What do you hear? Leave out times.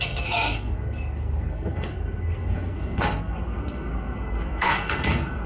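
Dishes and cutlery clinking as they are picked up and set down on a kitchen counter.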